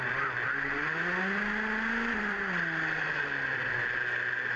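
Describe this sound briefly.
Small two-stroke engine of a gas-powered 1/5-scale RC buggy, heard from on board, revving up and easing off again several times between spells of steady low running, over a constant hiss.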